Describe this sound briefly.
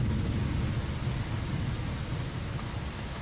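Heavy rain falling steadily.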